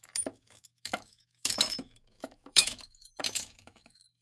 Sound effects > Objects / House appliances
Clatter of glass falling onto glass from a short distance, no shatter
The sound of glass falling on glass. Could be used for a breaking a window, or in my case I used it for a monster crawling through a broken window. Made in studio, no background noise.
breaking, clatter, falling